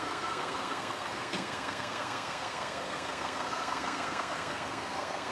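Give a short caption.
A Volkswagen Passat's engine idling steadily, with no revving.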